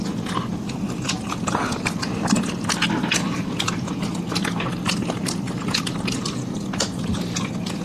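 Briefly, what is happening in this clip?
Close-miked eating sounds of people biting and chewing spicy fried chicken drumsticks.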